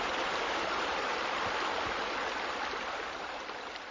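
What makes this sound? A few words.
flowing water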